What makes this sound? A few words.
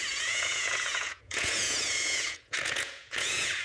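cordless ratchet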